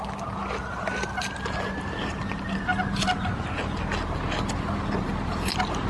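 A goat kid biting into and chewing a whole cucumber: scattered crisp crunches, the loudest near the end. Under them run a steady low hum and a faint tone that slowly rises and then falls.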